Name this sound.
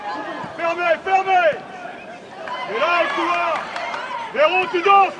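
shouting voices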